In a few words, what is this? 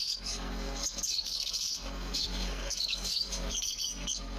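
parrot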